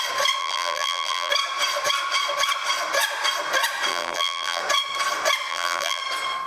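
Hacksaw cutting a steel-plate knife blank clamped in a bench vise, with quick back-and-forth strokes about two to three a second and the blade and steel ringing with a squeal. The strokes stop near the end, leaving a ringing tone that fades.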